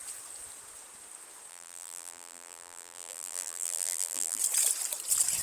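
Stream water running softly, then from about three and a half seconds in, louder irregular splashing at the water's surface.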